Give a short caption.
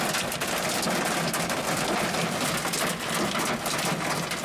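Hail and rain pelting the vehicle's hood and windshield, heard from inside: a loud, steady clatter of many small impacts.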